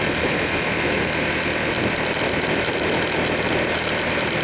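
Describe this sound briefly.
Steady wind and road noise rushing over a motorcycle-mounted camera, with a Buell 1125R's V-twin engine running underneath at a steady cruise.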